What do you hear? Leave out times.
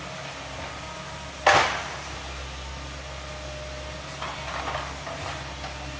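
Volvo 140 excavator's diesel engine running steadily at a distance, with a steady whine over its low hum.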